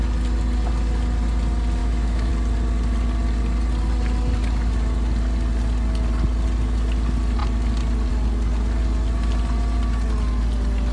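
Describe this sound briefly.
Excavator engine and hydraulics running steadily under load, driving a SlimDril mixer bucket as it churns wet slurry. A constant machine hum with several steady tones whose pitch shifts now and then.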